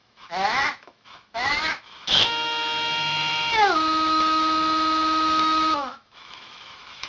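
Circuit-bent Furby's voice chip sputtering out short warbling fragments of its voice, then locking onto one held tone that steps down in pitch about three and a half seconds in and cuts off about two seconds later, leaving a faint hiss with a few clicks. The held tone is the hold-trigger bend, set by a potentiometer, freezing a sample of the Furby's voice.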